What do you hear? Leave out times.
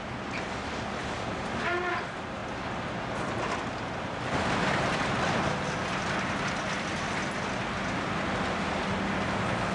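Volvo tracked excavator's diesel engine running under hydraulic load while its demolition shear tears into the building, with continuous crunching and scraping of torn metal and debris.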